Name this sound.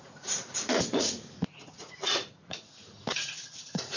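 arc welder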